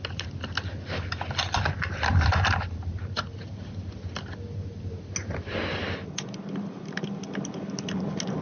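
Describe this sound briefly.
Plastic module halves of a Clementoni SlitherBot robot snake kit being pressed and snapped together by hand, giving scattered light clicks and taps.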